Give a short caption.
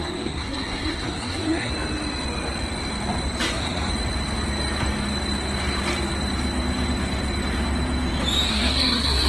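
Greater Anglia Class 755 bi-mode multiple unit pulling into the platform and slowing, its running hum and whine falling in pitch as it brakes.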